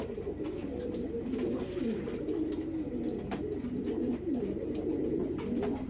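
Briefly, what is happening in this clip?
A group of domestic pigeons cooing together, a dense, unbroken chorus of overlapping low coos, with scattered light clicks.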